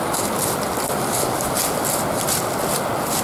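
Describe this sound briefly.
White-tailed deer walking through dry fallen leaves: soft, irregular crunching and rustling of its steps.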